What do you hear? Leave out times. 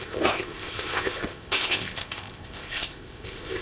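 Clear plastic sleeve crinkling and rustling as a rolled diamond painting canvas is slid out of it and unrolled, the canvas's plastic cover film rustling too.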